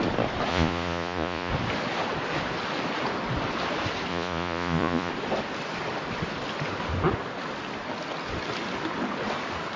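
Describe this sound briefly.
Whitewater rapids rushing around an inflatable packraft.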